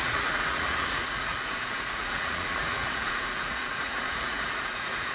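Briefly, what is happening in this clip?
Kawasaki Ninja 300's parallel-twin engine running at road speed under a heavy rush of wind noise on the helmet microphone.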